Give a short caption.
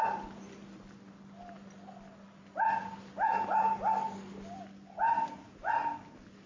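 A dog barking repeatedly, about ten short barks coming in groups of two to four, over a faint steady low hum.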